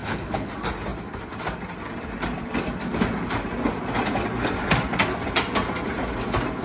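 Loaded manual pallet truck rolling over paving slabs, its wheels rattling and clattering continuously under a stacked pallet of boxes. The sound cuts off abruptly near the end.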